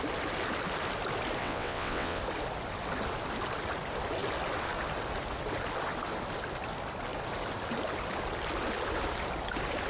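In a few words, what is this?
running water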